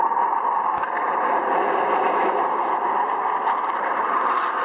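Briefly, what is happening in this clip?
Military jet aircraft engine noise: a loud, steady, distorted roar that starts suddenly and holds at an even level.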